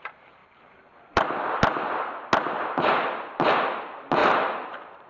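Six pistol shots from a CZ SP-01 Tactical 9mm fired in quick succession at targets, the first about a second in and the last about four seconds in, each echoing briefly.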